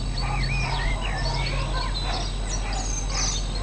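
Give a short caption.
Birds chirping and whistling, many short calls overlapping, over a faint low steady hum.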